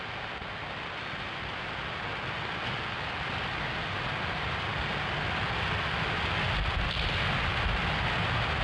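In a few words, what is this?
static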